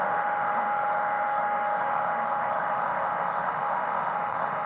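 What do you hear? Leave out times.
The boat's MerCruiser 140 hp 3.0-litre four-cylinder sterndrive running steadily under way, heard from inside the cabin as an even, muffled drone with a steady high tone through it.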